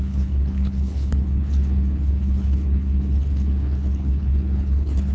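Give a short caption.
A motor running steadily with a low drone, with a few faint clicks over it.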